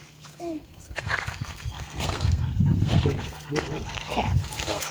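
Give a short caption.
Footsteps crunching on a loose gravel and rock path, in irregular short crunches.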